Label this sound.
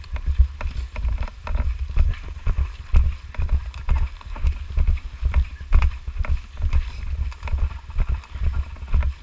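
footsteps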